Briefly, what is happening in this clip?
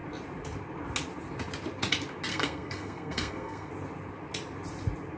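Light plastic clicks and taps of dual-tip brush pens being handled, picked out of and set back into their plastic case, a few scattered clicks over a steady low background hum.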